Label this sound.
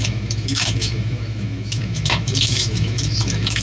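handling clicks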